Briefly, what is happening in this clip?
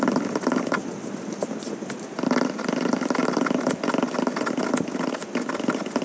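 Pen writing on planner paper: faint, quick scratching strokes and small ticks as the tip moves across the page.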